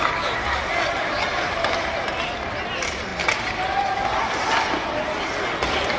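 Ice hockey arena crowd chatter during live play, with scattered sharp knocks of sticks and puck on the ice and boards.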